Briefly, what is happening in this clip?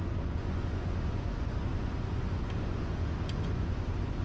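A steady low mechanical hum with light metallic clicks and clinks of tools and parts scattered over it.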